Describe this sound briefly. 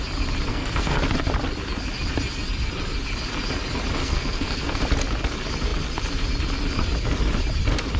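Canyon Strive enduro mountain bike descending a dirt trail at speed: constant wind rush and low buffeting on the action camera's microphone, mixed with tyres rolling over dirt and dry leaves and the rattle of the bike over bumps.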